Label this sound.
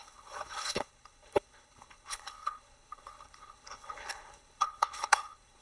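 paper punch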